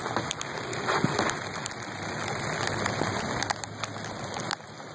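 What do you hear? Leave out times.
Sleet and small hail ticking on the ground and nearby surfaces: scattered, irregular sharp clicks over a soft steady hiss.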